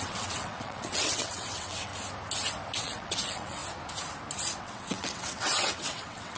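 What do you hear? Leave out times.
Irregular rubbing and scraping sounds over a steady low hum.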